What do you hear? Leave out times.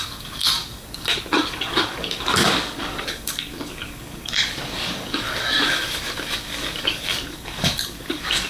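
Close-miked eating sounds: chewing fried cream cheese wontons, with irregular bites and wet mouth smacks.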